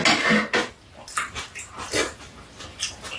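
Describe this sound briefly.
Eating sounds close to the microphone: chewing and smacking, with chopsticks and a spoon clicking against ceramic bowls several times.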